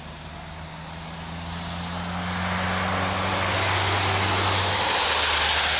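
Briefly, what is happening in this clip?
Jet engines of an Airbus A320 running as the airliner moves past on the ground.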